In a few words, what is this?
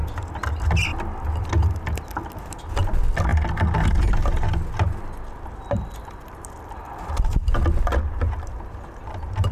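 rumble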